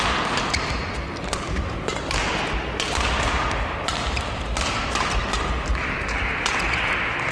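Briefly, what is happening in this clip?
Badminton rally.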